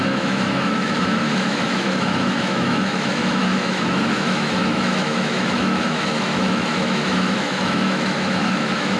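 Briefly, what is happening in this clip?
1970 Evinrude Skeeter snowmobile's two-stroke engine running steadily on its first run after being revived.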